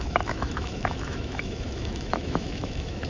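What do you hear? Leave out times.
Lamb shanks sizzling as they are lowered into chopped red onions frying in oil in a copper pot.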